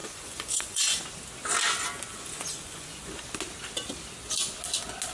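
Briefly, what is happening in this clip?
Several sharp clanks and knocks as a metal wok is handled and set on a wood-fired clay stove.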